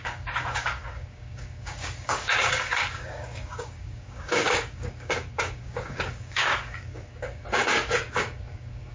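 Screwdriver and hands working the hold-down screws of a clear plastic distributor cap on an AMC 4.2L engine: a scatter of small clicks, scrapes and knocks. The loudest come about two and a half, four and a half and eight seconds in.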